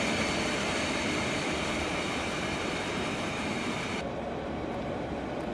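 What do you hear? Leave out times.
Double-deck commuter train passing close by: a rolling rumble with a steady high whine.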